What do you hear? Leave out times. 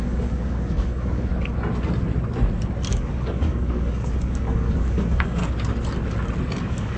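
Steady low hum of the sportfishing boat's engine running, with other people's voices heard now and then over it.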